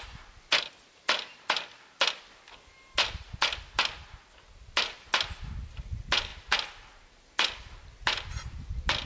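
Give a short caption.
Machete chopping a pile of fresh green herbs in a woven bamboo tray.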